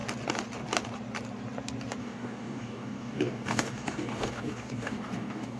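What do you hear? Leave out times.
Plastic snack bag crinkling as a hand reaches into it, and crispy snacks crunching as they are eaten.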